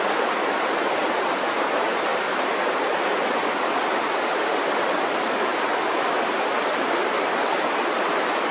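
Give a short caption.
Mountain river rushing, a steady, unchanging sound of flowing water.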